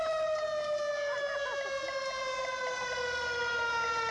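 Vintage fire engine's siren sounding one long continuous wail, its pitch slowly falling throughout.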